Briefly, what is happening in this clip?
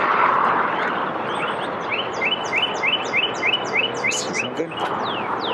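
A songbird singing.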